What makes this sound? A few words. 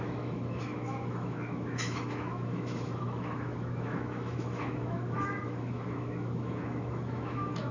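hum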